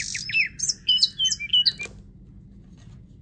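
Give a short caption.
Birds chirping.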